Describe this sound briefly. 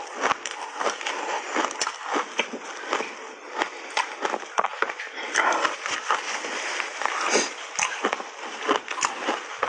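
Chewing and crunching a mouthful of ice coated in matcha milk powder: dense, continuous crackling crunches.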